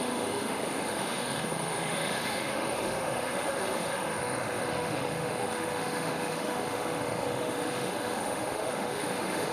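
Eurocopter EC135 helicopter with a ducted Fenestron tail rotor, its rotors and turbines running steadily as it climbs away overhead after take-off.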